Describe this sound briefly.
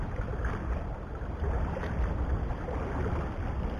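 Wind buffeting the microphone, with small waves lapping against the shoreline rocks.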